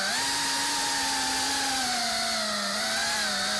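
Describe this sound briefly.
FPV racing quadcopter's brushless motors and propellers whining loudly, heard from the drone's own camera, the pitch rising and falling constantly with the throttle.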